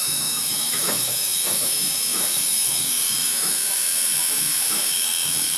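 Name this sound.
tattoo machine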